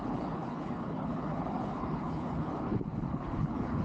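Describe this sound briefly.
Road traffic.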